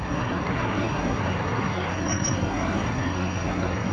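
Steady street traffic noise, an even rumble and hiss with no distinct events.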